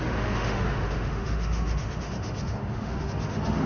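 A cloth rag scrubbing over greasy car-engine surfaces, a steady rubbing, wiping off grime loosened with WD-40, with a low rumble underneath.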